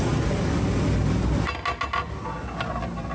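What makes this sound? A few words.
cooking pot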